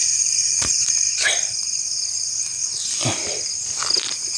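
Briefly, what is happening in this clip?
A chorus of night insects trilling steadily and high-pitched, with a few brief rustles and clicks as bush branches are handled.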